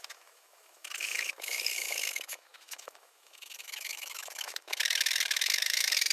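Japanese flush-cut pull saw cutting wood by hand. It comes in short spells of strokes over the first half, then runs as continuous sawing from about four and a half seconds in.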